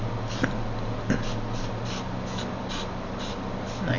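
Aerosol spray-paint can sprayed in short repeated bursts, about two a second, as colour is tinted onto the painting, over a steady low hum.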